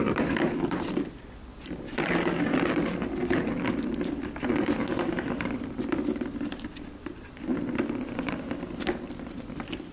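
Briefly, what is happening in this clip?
Cat clawing and digging at a corrugated cardboard scratch pad in a round plastic track toy, with a plastic ball rolling and rattling around the track.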